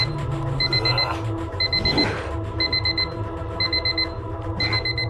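Alarm clock beeping in rapid groups of four short high beeps, about one group a second. Underneath runs a steady low drone, with a few brief sweeping swells.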